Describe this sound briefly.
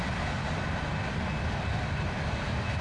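BNSF diesel freight train rolling past: a steady, loud rumble of wheels on rail, with the clickety-clack of the passing railcars.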